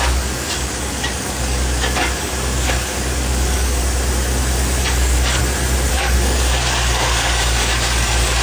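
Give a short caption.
Shop metalworking noise.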